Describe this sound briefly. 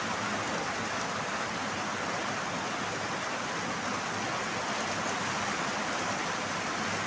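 Steady, even hiss with no distinct events, holding the same level throughout.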